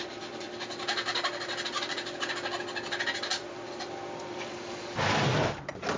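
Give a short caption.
Handheld rotary tool cutting through plastic pillar trim.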